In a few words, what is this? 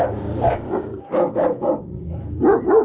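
dog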